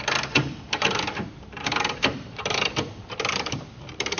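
Socket ratchet wrench clicking in short repeated strokes, about six bursts of rapid clicks, as it turns the rear axle adjuster bolt on a Harley-Davidson dresser to square up the wheel.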